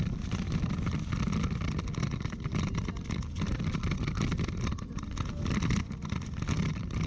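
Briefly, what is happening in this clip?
Continuous low rumble of ride and wind noise picked up by a camera mounted on a small vehicle rolling along a paved path, with frequent small knocks from bumps.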